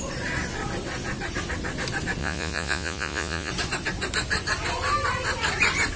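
Beetroot luchi frying in hot oil in an iron karai over a wood fire, with a fast, dense crackling sizzle. A short call-like sound comes about five seconds in.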